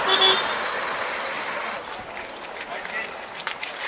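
A vehicle horn toots briefly about half a second in, over street noise and voices. The sound grows quieter after a couple of seconds, and a few scattered footsteps can be heard near the end.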